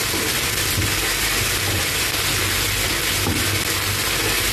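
Boneless chicken pieces sizzling steadily in oil and butter on a tawa, being fried dry so that their water cooks off and they brown. A wooden spatula stirs them and clicks against the pan a few times.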